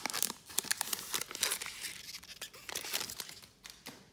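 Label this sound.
foil wrapper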